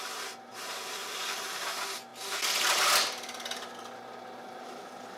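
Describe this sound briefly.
Benchtop drill press boring holes through a wooden board: the motor hums steadily while the bit cuts with a rasping, grinding sound.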